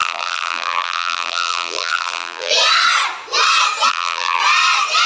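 A patrol of young Girl Scouts shouting a chant together, many children's voices in short rhythmic bursts.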